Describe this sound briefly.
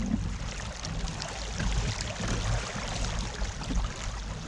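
Water trickling and splashing along a fishing kayak's hull as it moves, over a steady low rumble.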